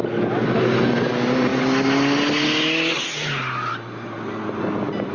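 Toyota Corolla drift car at full throttle, the engine's pitch climbing steadily for about three seconds, then dropping off sharply as the throttle lifts. Tyre squeal slides down in pitch as the car slides.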